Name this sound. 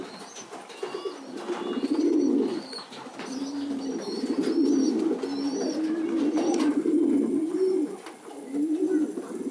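pigeon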